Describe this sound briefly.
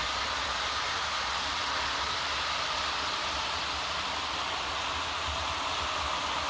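HO- and N-scale model trains running on the helix track: a steady whir and rattle of small electric locomotive motors and metal wheels on the rails.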